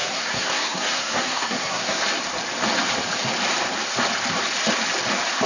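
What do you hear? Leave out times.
Quarter horse wading through a shallow river, its hooves splashing water in a continuous irregular run of splashes.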